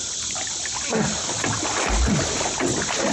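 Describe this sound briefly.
Water splashing and swishing around a small boat as a swimmer tows it through a pond.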